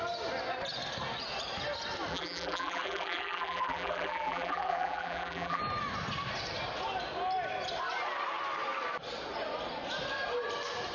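Basketball being dribbled on a hardwood gym court during play, under a constant din of voices and shouts from players and spectators, echoing in a large gym.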